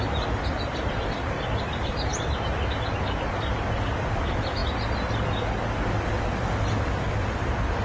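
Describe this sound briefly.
Outdoor background: a steady low rumble with small birds chirping faintly and intermittently.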